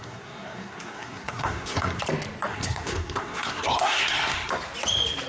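Table tennis rally: the celluloid ball clicking sharply off rubber-covered bats and the table in a fast exchange, starting about a second in after a quiet pause. A couple of short squeaks come near the end.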